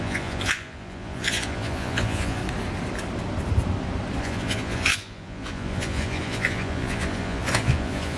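Handling of a plastic SanDisk Extreme Go USB flash drive: two sharp clicks about four seconds apart, with lighter clicks and taps in between.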